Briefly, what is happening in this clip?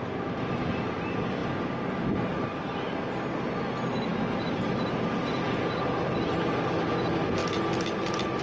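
Diesel locomotive, a GE Dash 9 with a 16-cylinder engine, running as it approaches from a distance: a steady drone that grows slowly louder.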